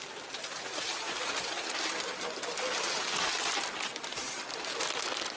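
Rustling and handling noise in irregular bursts, loudest a little past halfway: clothing and the camera brushing against things in a tractor cab.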